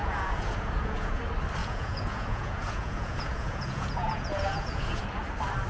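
Outdoor crowd ambience: steady background noise with faint, distant voices of people, and a quick run of about half a dozen short, high bird chirps about two-thirds of the way through.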